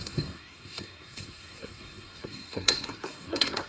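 A 3D-printed ABS part clicking and knocking against the printer as it is pushed and snapped into place: a few sharp plastic clicks, the loudest about three seconds in and a quick run of them near the end.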